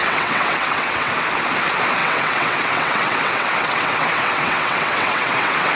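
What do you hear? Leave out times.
A packed football stadium crowd applauding steadily, thousands of hands clapping into one continuous wall of sound: a minute-long tribute applause.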